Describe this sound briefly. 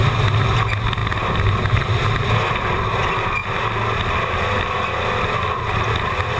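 Race car engine heard onboard at speed around an oval track, a loud, continuous engine note that swells and eases slightly through the laps.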